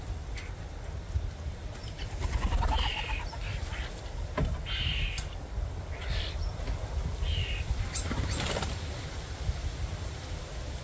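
Short bird calls repeating every second or two over a steady low outdoor rumble, with a brief louder noise about two and a half seconds in.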